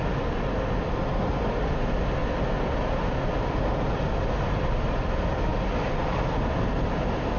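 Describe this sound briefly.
Steady road noise inside a moving car's cabin: tyres running on asphalt with the engine's low rumble underneath.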